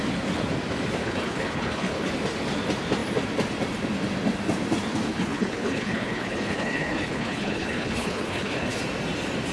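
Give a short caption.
Freight cars of a passing CSX manifest train rolling by: a steady rumble of steel wheels on rail.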